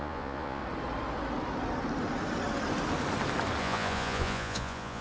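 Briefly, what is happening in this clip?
A sedan drives up and comes to a stop, its engine and tyre noise swelling as it approaches and easing off as it halts.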